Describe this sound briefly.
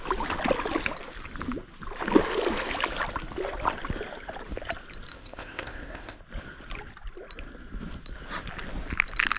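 River water splashing and sloshing in irregular surges while a hooked king salmon is being fought.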